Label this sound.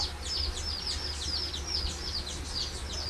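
bird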